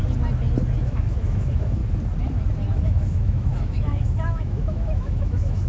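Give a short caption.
A motor boat's engine running steadily underway, a constant low drone, with faint conversation over it.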